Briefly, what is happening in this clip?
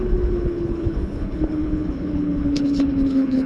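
Go-kart running with its motor whine gliding steadily down in pitch as the kart slows, over the rumble of the ride.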